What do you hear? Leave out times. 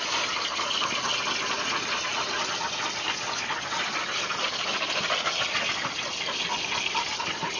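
Pit bull-type dogs panting hard and fast in a steady, even rhythm of breaths while locked in a mating tie.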